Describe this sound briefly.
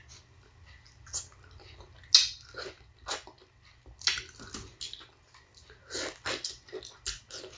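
Close-miked eating sounds of garlic-butter lobster tail and citrus: irregular short bites, chewing and mouth noises, with the handling of lemon and orange pieces.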